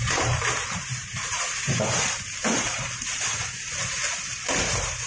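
Clear plastic bag rustling and crinkling as it is handled and opened, with a sharper crackle near the end.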